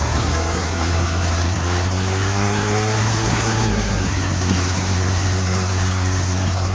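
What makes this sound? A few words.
tractor engine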